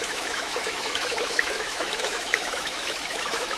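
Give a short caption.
Shallow rocky stream running over small cascades, a steady rush of water. A few short, faint bird calls come and go through it.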